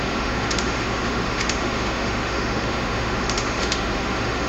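A handful of faint computer mouse clicks, mostly in quick pairs, over a steady low hum.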